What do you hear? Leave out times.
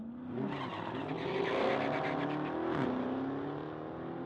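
Two supercharged V8 muscle cars, a Dodge Charger SRT Hellcat and a Shelby GT500 Mustang, idle at the drag-strip start line.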